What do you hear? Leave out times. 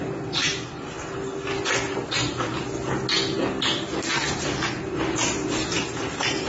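Close-up eating sounds of a man chewing a mouthful of raw-beef koi salad with fresh herbs.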